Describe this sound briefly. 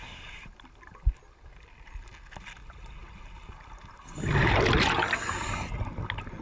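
Underwater breathing through a diver's regulator.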